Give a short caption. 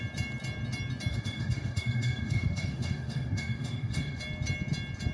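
Grade-crossing warning bell ringing in a steady, rapid series of strikes.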